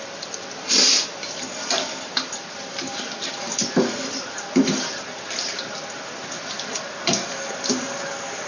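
Wooden spoon scooping thick curry in a pan and serving it onto a plate: faint scattered clicks, taps and wet scrapes. The loudest comes about a second in, with another sharp click near the end.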